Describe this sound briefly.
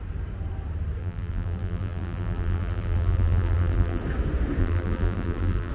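Train passing over a level crossing.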